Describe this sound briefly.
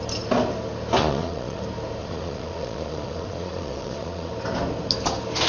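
Steady low hum of a ship's engines and machinery.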